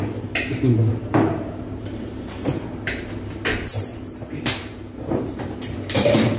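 Scattered clicks and knocks of beer bottles and glasses being handled on a wooden dining table, with one sharper, brighter clink about three and a half seconds in.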